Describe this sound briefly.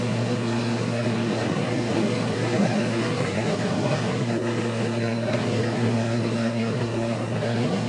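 Light aircraft's piston engine and propeller droning steadily, heard from inside the cockpit.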